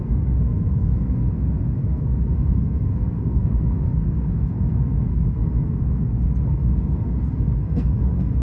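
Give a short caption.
Steady, loud low noise of an airliner's engines and airflow as heard inside the cabin on descent, with a thin steady whine above it.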